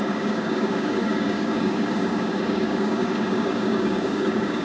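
Steady roar of a gas wok burner under a wok of deep-frying oil, running evenly without a break.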